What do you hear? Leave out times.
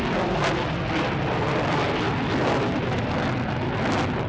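F-16 fighter jet engine noise as the aircraft manoeuvres overhead, swelling and fading.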